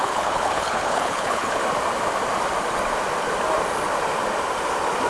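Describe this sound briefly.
Shallow stream flowing over a stony riffle: a steady rush of water.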